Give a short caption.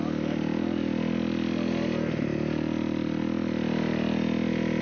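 Honda CRF250L's 250 cc single-cylinder four-stroke engine running steadily as the dirt bike rides along at low speed, loud and close to the microphone.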